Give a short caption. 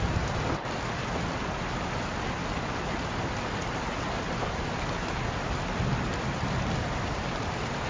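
Steady rain falling, an even hiss with scattered faint drop ticks and a few soft low rumbles.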